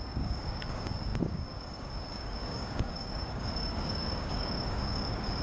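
Bell crickets (suzumushi) singing: a steady series of short, high ringing chirps, about two a second, over a steady low rumble.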